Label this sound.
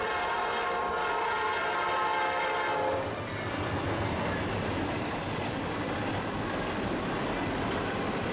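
freight train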